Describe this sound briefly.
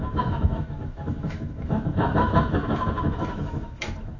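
Violin played with extended technique, the hand rubbing and scraping the strings, picked up by contact microphones and amplified: a dense rattling, rumbling noise with a faint high tone sliding down.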